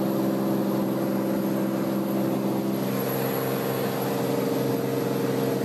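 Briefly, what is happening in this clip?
Cirrus SR20's single piston engine and propeller droning steadily.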